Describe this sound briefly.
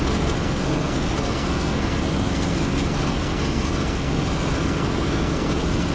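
Helicopter in flight.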